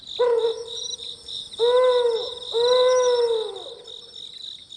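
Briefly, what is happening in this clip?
Crickets chirping in a steady, evenly pulsing trill.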